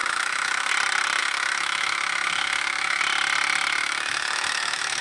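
Impact wrench with a 35 mm socket running the rear axle nut down onto the new hub bearing, hammering steadily.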